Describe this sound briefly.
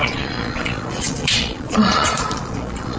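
A few small, sharp clicks and crackles of a cooked prawn's shell being pulled apart and peeled off by hand.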